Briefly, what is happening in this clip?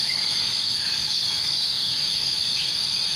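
Steady high-pitched insect chorus, like crickets, with faint short chirps scattered through it.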